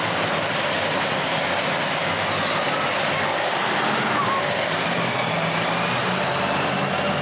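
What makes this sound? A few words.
monster truck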